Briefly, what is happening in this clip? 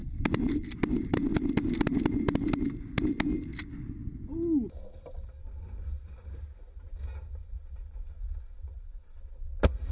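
Shotguns firing at geese flying over the decoys.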